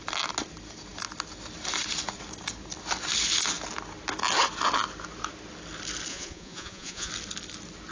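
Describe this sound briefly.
The zipper of a silicone pop-it coin purse being pulled open in several short, sharp rasps.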